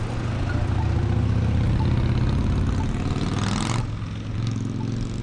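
Road traffic at a crosswalk: a vehicle engine runs with a steady low drone, and a passing vehicle's rush builds and cuts off sharply about four seconds in. A faint tick about once a second comes from the crosswalk push-button's locator tone.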